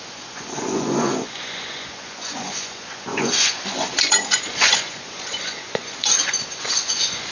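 Two small dogs play-wrestling, growling in short bouts, with a few sharp clicks and scuffles about halfway through.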